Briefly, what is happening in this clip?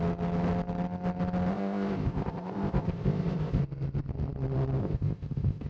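Sport motorcycle fitted with an Austin Racing aftermarket exhaust, heard from the rider's seat while riding, its revs rising and falling through the gears.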